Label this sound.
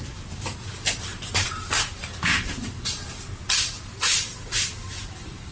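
workbench handling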